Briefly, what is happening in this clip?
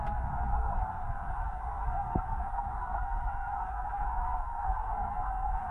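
Steady underwater noise inside a large aquarium tank.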